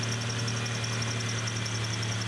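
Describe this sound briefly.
Freshly rebuilt AMC 4.0-litre inline-six of a Jeep Wrangler YJ running steadily at a raised break-in speed, kept between 1800 and 2500 RPM to seat the rings and break in the new flat-tappet cam. A strong steady hum with a fast, light, even ticking over it.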